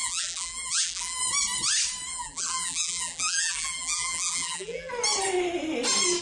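A dog chewing a squeaky toy, making rapid repeated high squeaks, several a second. The squeaks thin out about five seconds in.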